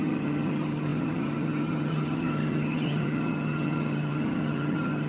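Velashape body-contouring machine running its vacuum suction continuously at maximum, with no release cycle: a steady mechanical hum made of several fixed tones that does not break or pulse.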